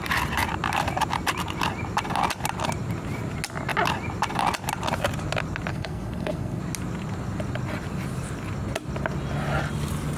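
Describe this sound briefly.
Snap-on plastic lid being pressed onto a round plastic takeaway container.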